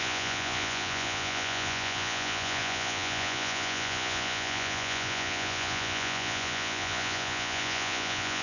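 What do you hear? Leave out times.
Heavy rain falling steadily, a dense even hiss with no breaks or single drops standing out.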